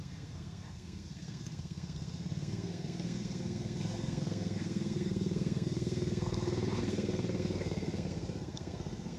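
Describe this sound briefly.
A motor vehicle engine passing.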